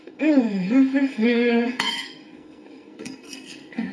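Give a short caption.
Metal fork tapping and scraping on a salad plate while picking up Caesar salad, in short scattered clicks.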